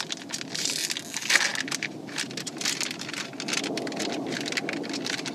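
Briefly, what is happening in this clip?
Crinkling and crackling of a plastic wrapper being opened and handled, as a flameless cooker's chemical heater pouch is unwrapped, over a steady low rushing noise.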